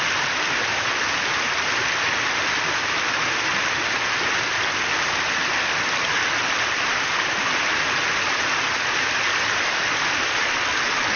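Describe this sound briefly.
Shallow mountain river running over rocks and stones: a steady, even rush of water.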